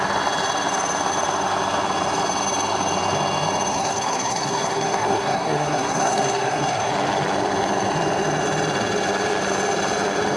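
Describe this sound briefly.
Alouette III helicopter hovering for a winch rescue: a steady high turbine whine over the rapid chop of the rotor blades.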